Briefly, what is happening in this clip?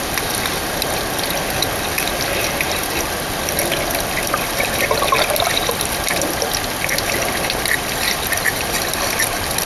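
Underwater ambience picked up by a submerged camera: a faint, steady water hiss with many small scattered crackling clicks.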